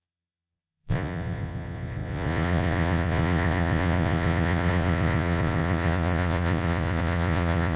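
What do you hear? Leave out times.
Saviem TL22 tractor's diesel engine started from its dash button, catching almost at once and settling into a steady idle.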